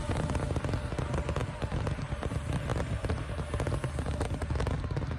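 Dense barrage of aerial fireworks shells bursting together: many rapid cracks over a continuous deep rumble, dying away suddenly near the end.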